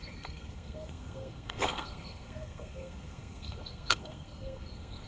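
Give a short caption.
Small birds chirping and singing again and again over a low, steady background noise.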